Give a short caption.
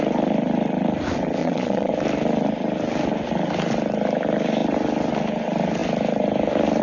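A steady low mechanical drone with a constant hum, like engine or road noise heard from inside a moving vehicle, with faint rustling on top.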